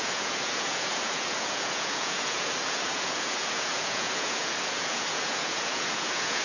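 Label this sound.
rushing water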